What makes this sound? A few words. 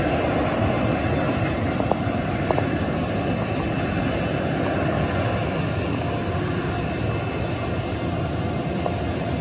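jet airliner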